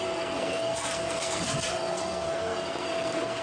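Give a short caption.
Hart Pro upright vacuum running steadily on carpet, its motor holding a steady whine over the rush of suction. A few sharp crunches and clicks come through as debris is sucked up.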